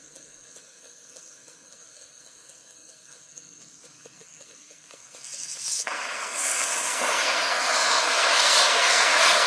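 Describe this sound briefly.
Monkey Mania Mad Scientist fountain-and-spinner firework.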